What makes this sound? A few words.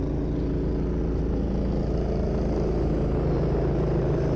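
outboard motor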